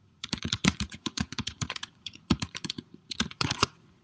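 Typing on a computer keyboard: a quick run of key clicks, with a short pause about halfway through.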